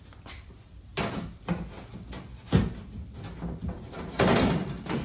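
A thin aluminum sheet being laid onto an aluminum jon boat bench seat and shifted into place: a series of knocks and clatters, the loudest a little under three seconds in, then a longer rattling scrape about four and a half seconds in.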